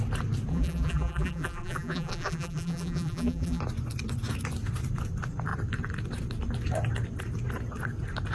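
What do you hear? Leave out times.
A cat eating from a small bowl: quick, irregular wet chewing and licking clicks over a steady low hum.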